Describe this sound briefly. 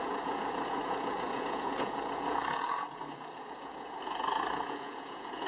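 Old Scania-Vabis L36 truck's diesel engine idling steadily.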